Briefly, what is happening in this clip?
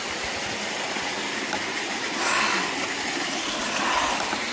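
Steady rush of a small waterfall and creek, with scattered sharp crunches and ticks of footsteps on dry leaves, dirt and loose stones going down a steep trail.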